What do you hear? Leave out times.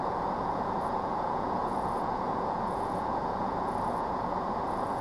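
Steady cabin noise of a stopped vehicle with its engine running in the rain.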